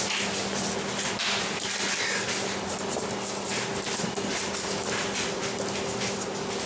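Two puppies play-fighting on a wooden floor: scuffling bodies and claws clicking and scrabbling on the boards in quick, irregular taps.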